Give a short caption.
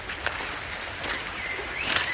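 Shallow river running steadily over gravel, with scattered small splashes and clicks on top.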